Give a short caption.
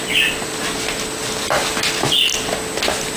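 A poodle puppy and a Japanese Spitz wrestling in play: short high-pitched squeaks, about five of them.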